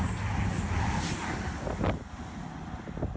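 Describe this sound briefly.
CrossCountry Voyager diesel multiple unit approaching and passing at speed.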